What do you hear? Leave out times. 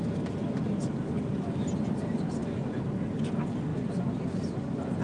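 Steady low rumble of a passenger train's cabin while the train is under way.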